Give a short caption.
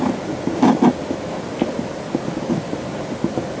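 Scattered scrapes and taps on a cardboard box, made by a cat moving inside it, in short irregular bursts with a few sharper knocks.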